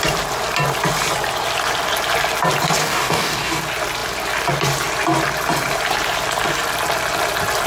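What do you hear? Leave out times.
Chicken pieces sizzling steadily in a skillet in the juices they have given off, stirred with a wooden spatula that scrapes and knocks against the pan at irregular moments.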